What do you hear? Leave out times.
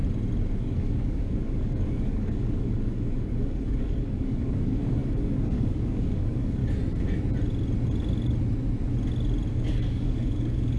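Boeing 767's jet engines at takeoff thrust, heard from inside the cabin: a loud, steady rumble through the takeoff roll, lift-off and initial climb.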